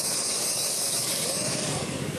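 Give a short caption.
Ground fountain fireworks spraying sparks with a loud, steady hiss, over the chatter of a crowd.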